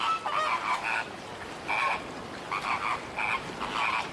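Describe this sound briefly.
Hippopotamus calls.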